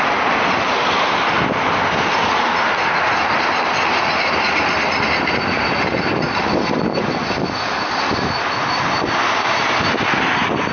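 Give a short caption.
Street trams running on their rails: steady wheel-on-rail rolling noise and running gear, growing louder as a tram draws near and staying loud.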